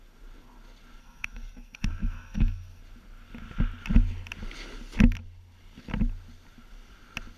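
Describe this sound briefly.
Snowboard sliding and turning through deep powder snow.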